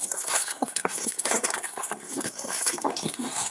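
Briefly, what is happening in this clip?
Scuffle noise picked up by an Axon Body 3 police body camera during a struggle on the ground: dense, irregular rustling and scraping as clothing and bodies rub against the camera's microphone.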